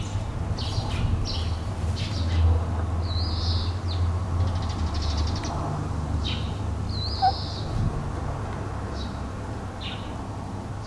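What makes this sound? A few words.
bird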